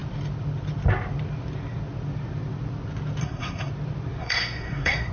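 A metal spoon clinks twice against a small ceramic bowl near the end, each clink ringing briefly, as squash seeds are knocked off it. A soft knock comes a little over half a second in, over a steady low hum.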